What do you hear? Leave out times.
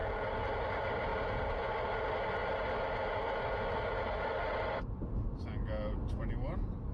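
Car road and engine rumble heard inside the cabin throughout.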